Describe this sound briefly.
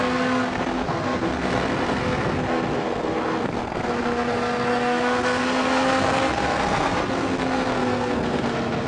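Racing car engine heard from inside the open cockpit under load. Its pitch climbs steadily as the car accelerates, holds high and steady down the straight.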